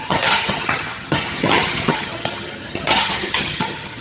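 Badminton rackets striking a shuttlecock in a doubles rally: a quick, irregular string of sharp cracks, with more hits from a neighbouring court mixed in.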